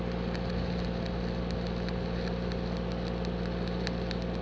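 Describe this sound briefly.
Stick welding with 3/32" 7018 rod: the arc's steady crackle and sizzle over the steady drone of the rig's engine-driven welder.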